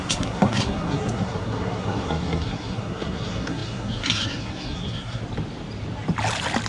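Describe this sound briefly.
Water lapping against a fishing kayak's hull, with a steady rush of outdoor air on the microphone and scattered small knocks of gear in the boat.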